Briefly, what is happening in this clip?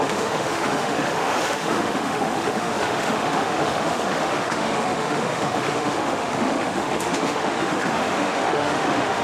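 Small motor boat's outboard engine running steadily, with water splashing against the hull.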